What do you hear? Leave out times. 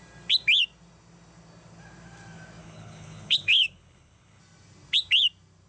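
Red-whiskered bulbul singing.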